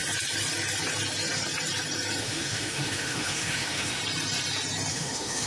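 Mutton pieces frying in ghee in a steel pot, a steady soft sizzle with garlic cloves and dried red chillies just added.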